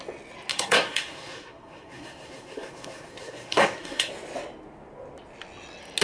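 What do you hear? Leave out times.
Hand rubbing and scraping on a metal garden chair frame.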